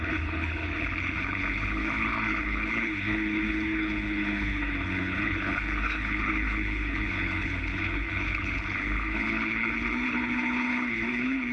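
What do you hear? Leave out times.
160 cc pit bike's single-cylinder four-stroke engine, heard from onboard while riding.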